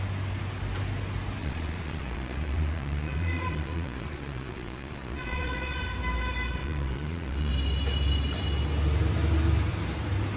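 Street traffic rumbling steadily, with a vehicle horn tooting a few times; the longest toot lasts about a second and a half near the middle, and a higher-pitched one follows.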